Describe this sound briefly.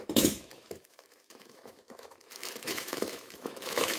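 Plastic courier bag being cut and torn open with a utility knife, crinkling and rustling as it is handled.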